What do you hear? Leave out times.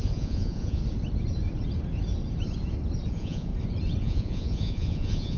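Many small birds chirping and twittering in overlapping calls, over a steady low rumble of outdoor background noise.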